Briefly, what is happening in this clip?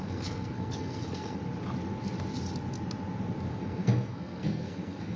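Raw rice poured from a stainless steel bowl into a metal pot, the grains giving faint scattered ticks.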